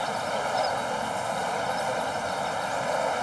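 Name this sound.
golf putt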